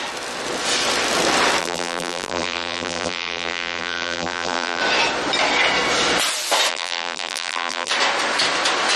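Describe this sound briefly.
Submerged arc welding of a steel LPG cylinder's seam under granular flux, with dense irregular crackling and metallic clatter of a cylinder workshop.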